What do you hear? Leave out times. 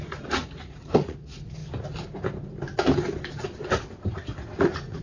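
Cardboard box being opened and handled: flaps pulled back and the box shifted, giving irregular taps, scrapes and rustles.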